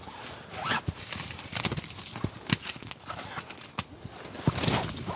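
Campfire crackling and popping as a stick pokes and shifts the burning logs, with irregular wooden knocks and scrapes.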